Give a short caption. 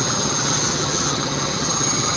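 Electric angle grinder with an abrasive disc running steadily with a constant whine, grinding a stainless steel pipe.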